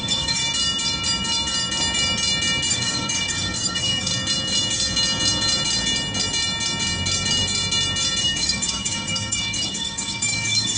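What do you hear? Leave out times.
Two Safetran hybrid railroad crossing bells ringing with rapid, evenly repeated strikes.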